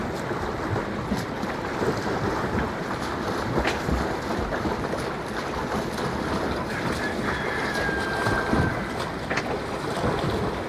Early morning recording from a boat at the bay - rooster, waves splashes, some jumps, and swims...
AB stereo recording (17cm) made with Sennheiser MKH 8020 on Sound Devices MixPre-6 II.
Ege Bölgesi, Türkiye, 19 September 2022